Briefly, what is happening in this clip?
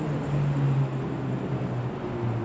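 Street traffic.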